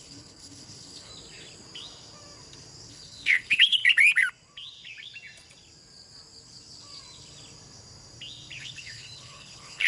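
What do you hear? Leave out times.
Red-whiskered bulbul singing.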